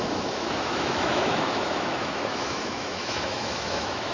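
Steady wash of sea waves breaking on a shingle beach, swelling slightly about a second in.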